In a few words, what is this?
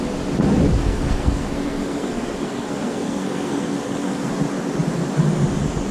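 machine hum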